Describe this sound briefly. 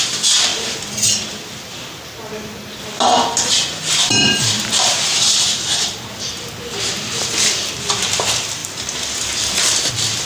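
Hands kneading nearly finished wheat-flour dough in a stainless steel bowl: irregular soft squishing and pressing.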